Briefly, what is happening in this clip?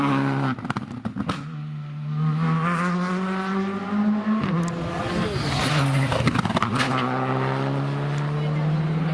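Rally car engines at full throttle.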